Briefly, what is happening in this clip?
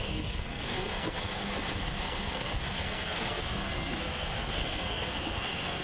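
A motor running steadily, with indistinct voices in the background.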